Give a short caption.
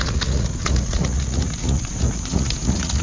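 Open wood fire crackling, a dense run of small pops and hissing.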